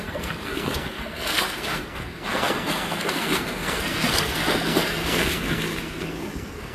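A watercraft engine running with a steady hum that grows louder about two and a half to five and a half seconds in, over waves washing and wind buffeting the microphone.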